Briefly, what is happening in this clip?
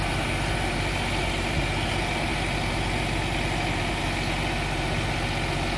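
Eicher 551 tractor's three-cylinder diesel engine running steadily at idle.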